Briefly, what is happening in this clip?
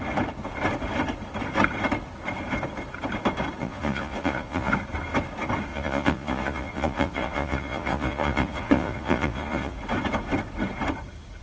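Hotpoint WMFUG 942 front-loading washing machine drum tumbling a load of bedding in sudsy water during a heated 60° wash: splashing, sloshing and patter of wet laundry, with a faint steady high whine.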